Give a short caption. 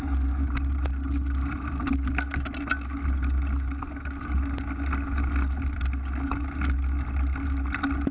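Knobby mountain-bike rear tyre rolling over paving and grass, heard through a camera mounted on the bike: a loud, steady low rumble with a hum and many small clicks and rattles from the frame.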